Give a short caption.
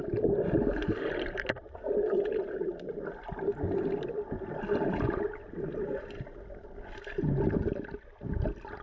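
Muffled underwater water noise picked up by a submerged action camera.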